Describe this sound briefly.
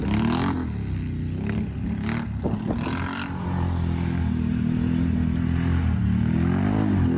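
2021 Can-Am Renegade XMR 1000 ATV's Rotax V-twin engine revving up and down again and again, its pitch rising and falling with each throttle burst as the plow-equipped quad spins and drifts on packed snow and ice.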